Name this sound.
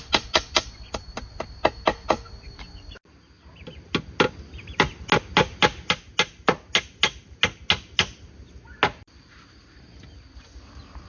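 hand tool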